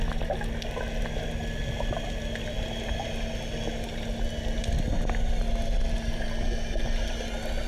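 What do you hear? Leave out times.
Water heard from underwater through a camera housing.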